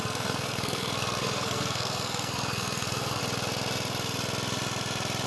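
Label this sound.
lawn mower engine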